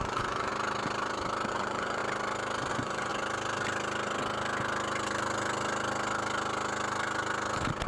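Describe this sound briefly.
Engine of a motorized outrigger boat (bangka) running steadily.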